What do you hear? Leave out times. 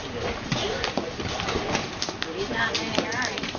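Large hailstones striking the ground and nearby surfaces in scattered sharp knocks.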